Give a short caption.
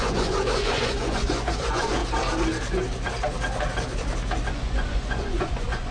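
Pencil shading on sketchbook paper.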